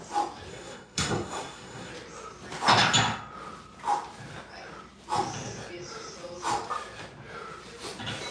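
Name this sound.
exertion breathing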